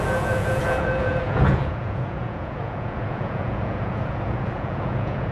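Steady low rumble inside a Hong Kong MTR subway carriage. Two steady tones sound over it and stop about one and a half seconds in, at the same moment as a single thump.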